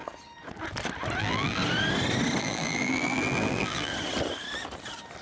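Radio-controlled monster truck speeding up: its motor and gears whine, rising steadily in pitch for about three seconds over a low rolling rumble, then cut off, with a single click a moment later.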